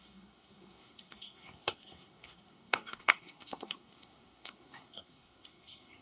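Small, hard clicks and taps from handling a phone and its parts with tools. A quick cluster of about half a dozen falls around two and a half to three and a half seconds in, with a few fainter single ticks before and after.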